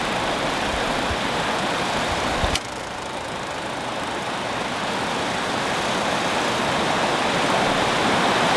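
Steady rushing of river rapids, cut off with a click about two and a half seconds in. A rushing noise then swells gradually toward the end.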